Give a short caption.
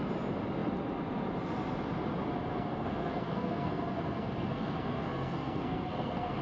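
Electric regional multiple unit running along a station platform, its motor whine slowly falling in pitch as it slows.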